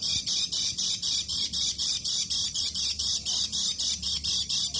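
Kecial kuning white-eye giving its 'ngeker' call: an unbroken run of harsh, rasping chatter notes, about four or five a second.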